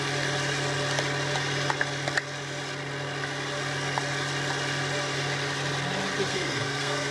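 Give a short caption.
Kenwood Chef A701A mixer motor running steadily at speed 4, driving the A789 mincer attachment as it grinds rice through the coarse screen.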